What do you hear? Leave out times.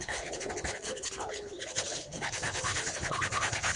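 Colored pencil shading on paper.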